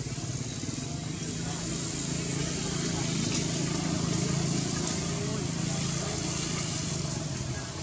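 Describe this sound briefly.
A steady low rumble that swells and eases.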